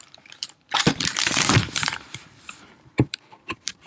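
Close handling noise: a loud rustle lasting about a second, starting about a second in, then a few sharp clicks near the end as the camera is moved and a drinking glass is picked up.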